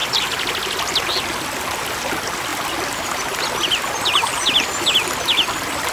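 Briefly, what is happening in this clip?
Shallow river flowing over a stony bed, a steady gentle rushing.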